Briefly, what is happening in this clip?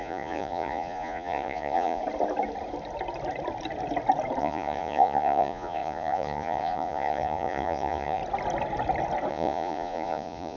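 Underwater sound heard through a camera housing: a steady, muffled crackle of water.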